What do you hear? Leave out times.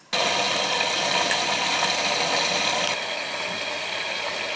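Bosch front-loading washing machine being started.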